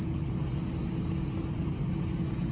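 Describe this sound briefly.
Steady low rumble inside an Airbus A321-211 cabin as the airliner taxis.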